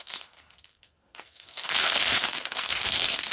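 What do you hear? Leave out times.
Clear plastic packets of diamond-painting drills crinkling as they are handled.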